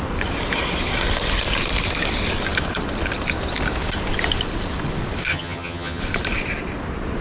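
Spinning rod and reel being handled in a boat: rustling handling noise with a few sharp clicks, the sharpest about three and a half seconds in and another at five and a half.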